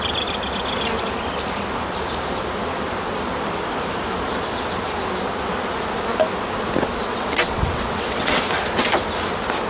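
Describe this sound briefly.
Honeybees buzzing around an opened hive, a steady hum.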